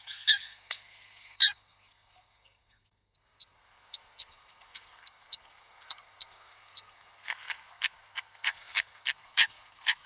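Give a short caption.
Coots calling.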